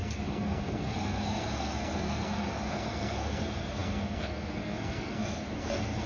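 Komatsu HD465 mining dump truck's diesel engine running as the truck drives, a steady, heavy low drone.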